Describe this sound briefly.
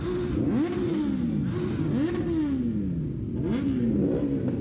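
Several sport motorcycles revving their engines over and over, the overlapping engine notes sweeping up and falling back.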